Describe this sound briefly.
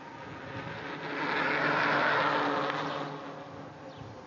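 Electric fat bike passing close by.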